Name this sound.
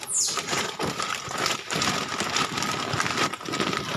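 sack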